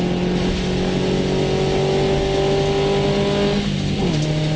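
Subaru rally car's engine, heard from inside the cabin, pulling hard in gear with its pitch rising slowly as the car speeds up on gravel. About four seconds in, the pitch drops quickly and steadies: an upshift. Steady gravel and road noise runs underneath.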